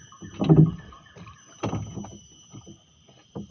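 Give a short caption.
Steady high-pitched insect chorus from the mangroves, several pitches held throughout.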